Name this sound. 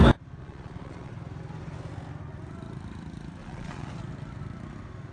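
vehicle engine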